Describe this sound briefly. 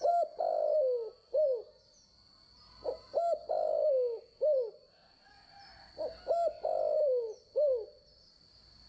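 Spotted dove cooing.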